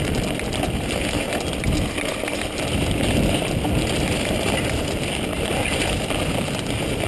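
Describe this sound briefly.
Mountain bike ridden fast along a dirt and grass trail: tyres rolling and crackling over the ground, the bike rattling with scattered clicks over bumps, and uneven wind rumble on the action camera's microphone.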